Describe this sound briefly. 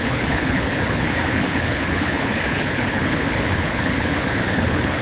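Steady, unbroken hiss of rushing air in a paint spray booth while clear coat is being sprayed: the booth's airflow and the spray gun's air together.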